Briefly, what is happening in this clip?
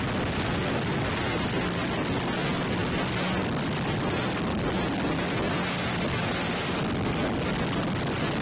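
Car driving through deep puddles on a flooded dirt track: continuous loud rushing and splashing of water spray thrown against the car body, over the steady sound of the engine running, with wind buffeting the microphone.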